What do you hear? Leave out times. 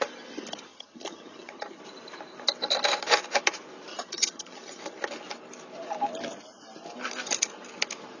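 Scattered small clicks, taps and scrapes of metal parts being handled while an electric fan's motor housing is reassembled, including a screwdriver turning the housing screws.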